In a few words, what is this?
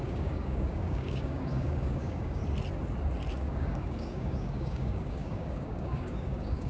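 water splash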